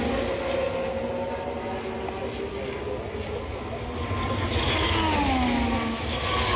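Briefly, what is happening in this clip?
Three Formula 1 cars with turbocharged V6 hybrid engines passing at speed, the engine note of each dropping in pitch as it goes by.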